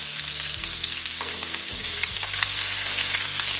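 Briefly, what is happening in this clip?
Lobster tails frying in butter and olive oil in a pan, just turned face down: a steady sizzle with scattered sharp pops and crackles.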